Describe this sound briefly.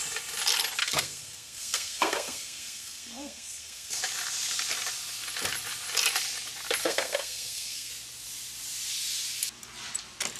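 Dillon progressive reloading press being worked by hand: irregular metallic clanks and clinks as the handle is cycled and brass cases and cartridges rattle through the machine.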